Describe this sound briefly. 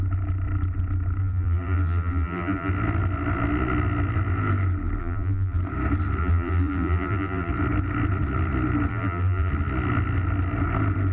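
Polaris snowmobile engine running, heard from a camera on the sled's hood.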